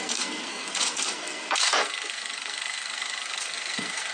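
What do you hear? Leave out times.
Scattered short clicks and knocks.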